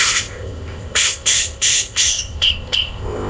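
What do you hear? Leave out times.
Grey-cheeked bulbul (cucak jenggot) singing vigorously: quick bursts of short, loud notes separated by brief pauses.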